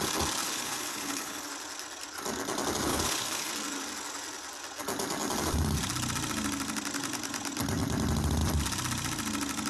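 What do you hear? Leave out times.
Model hit-and-miss engine running.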